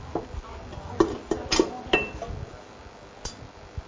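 Stainless-steel bowls and kitchen utensils clinking and knocking as they are handled: a handful of separate clinks, one a little after two seconds leaving a brief metallic ring.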